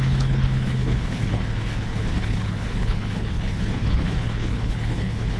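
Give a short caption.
Pickup truck engine pulling steadily, heard from inside the cab over the low rumble of tyres on a wet, muddy dirt road.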